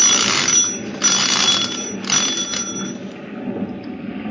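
Ship's engine-room telegraph bell ringing in three bursts of about a second each, answering the order to stop the engines, over a steady low hum.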